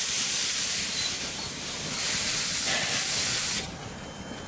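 Steam locomotive letting off steam in two long loud hisses, the second cutting off sharply near the end.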